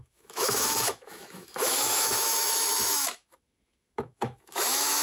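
Power drill with a screwdriver bit backing out the screws that hold a blade hand dryer's internal unit. A short blip about half a second in, then two runs of about a second and a half each, the last starting near the end. In each run the motor's whine climbs quickly and then holds steady, with a few clicks of the bit in the screw heads between runs.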